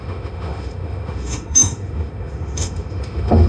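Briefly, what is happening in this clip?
About half a dozen scattered sharp metallic clicks and clinks from hands working at the motorcycle.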